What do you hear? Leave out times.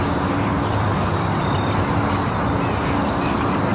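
Steady outdoor background noise with a faint low hum and scattered faint high chirps.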